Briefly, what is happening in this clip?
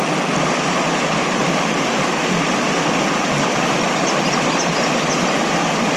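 Creek water flowing steadily over a shallow, rippling stretch of stream, an even rushing hiss with no change in level.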